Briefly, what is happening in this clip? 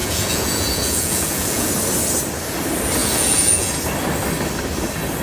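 Freight train cars rolling steadily past at close range: wheels rumbling and clattering on the rails, with brief high-pitched wheel squeals now and then.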